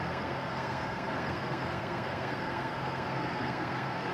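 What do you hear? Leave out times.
Twin V-16 Detroit Diesel two-stroke engines of an old torpedo retriever boat running steadily under way: a constant drone with a low hum and a few steady higher tones.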